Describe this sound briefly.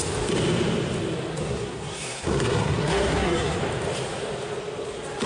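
Bodies hitting the gym mats as aikido throws land: four heavy thuds, each dying away in echo.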